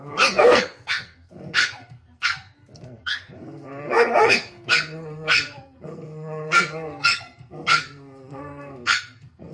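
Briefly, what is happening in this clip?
Dogs vocalizing in play.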